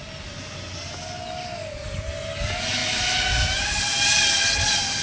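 Racing quadcopter's brushless motors (Racerstar 2205 2300KV) spinning DAL 5040 tri-blade props: a whine that wavers in pitch with the throttle. It grows louder about halfway through and drops away sharply near the end.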